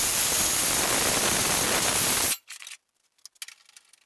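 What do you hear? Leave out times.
Evolution 7-1/4-inch metal-cutting circular saw running with a steady hiss after a sharp click.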